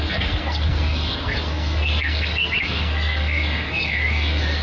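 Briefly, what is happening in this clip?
Dawn chorus of many small birds chirping, short overlapping chirps and twitters throughout.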